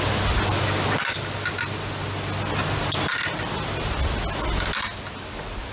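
A flat metal bar knocking and prying in a saw-cut notch in a wooden 4x4 post, with a handful of sharp, separate knocks and clinks a second or two apart, as the waste piece is worked loose.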